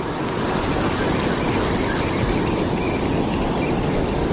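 Steady wash of breaking surf with wind buffeting the microphone.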